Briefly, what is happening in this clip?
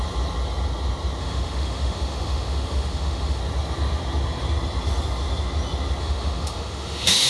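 BNSF diesel-electric helper locomotive running with a steady low rumble as it creeps up to couple onto the rear of a container train.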